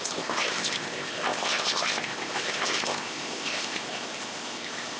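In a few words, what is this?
floodwater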